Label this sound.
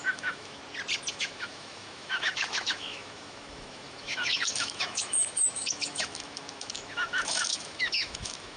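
songbird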